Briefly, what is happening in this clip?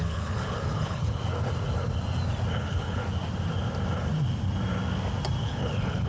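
Twin 70 mm electric ducted fans of an RC A-10 jet whining in flight, their pitch stepping up and down with the throttle.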